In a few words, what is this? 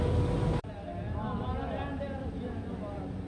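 factory machinery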